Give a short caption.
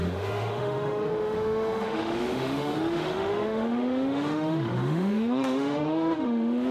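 BMW M4 CSL's twin-turbo inline-six with a loud custom exhaust, accelerating hard: the engine note climbs, drops at each gear change and climbs again, over and over, with a couple of sharp cracks along the way. In the later part the note holds steadier and climbs slowly, stepping at a shift.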